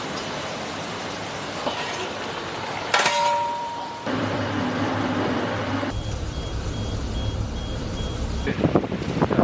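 Shipboard sound during an underway replenishment at sea: a steady mix of rushing noise and low machinery hum from the ships and the transfer rig, changing abruptly at several cuts. A loud uneven crackle comes near the end.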